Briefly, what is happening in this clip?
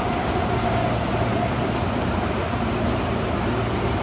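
Running noise of an Osaka Metro 22 series subway train heard from inside the passenger car in a tunnel.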